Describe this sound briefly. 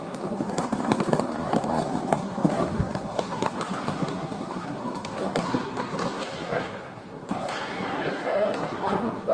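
Indistinct voices calling out during an inline hockey game, with scattered knocks and taps of sticks and puck on the rink floor and boards.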